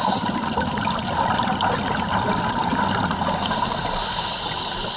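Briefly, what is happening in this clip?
Scuba regulator breathing heard underwater.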